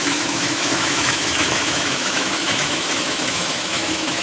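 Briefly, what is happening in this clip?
Model train running on its track.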